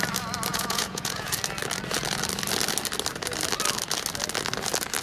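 Corn popping in a large hot pan: a dense, continuous run of sharp pops and crackles.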